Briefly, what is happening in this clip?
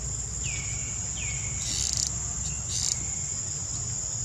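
Steady high-pitched drone of insects.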